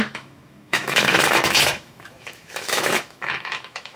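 A tarot deck being shuffled by hand: a dense crackle of cards running for about a second, then two shorter bursts of shuffling.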